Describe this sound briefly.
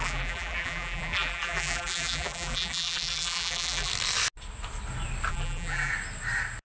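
Banana flower bracts being peeled off by hand: soft rustling with a few sharp crackles and snaps. The sound cuts out abruptly several times.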